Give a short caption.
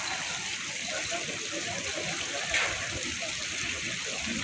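Steady trickle of running water.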